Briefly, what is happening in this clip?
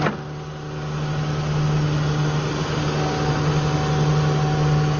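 Manitou MT1440 telehandler's diesel engine running and revving as it works the loader bucket, with steady tones over the engine note.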